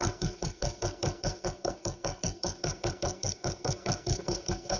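Rapid, regular tapping and chipping of a digging stick against a hard, plaster-like block, about six strikes a second, as it is dug at to free a buried toy.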